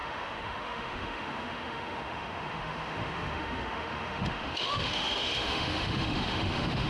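Mazda 6's 2.0-litre four-cylinder petrol engine starting about four and a half seconds in: a short whine as it cranks, then it catches and settles into a steady idle.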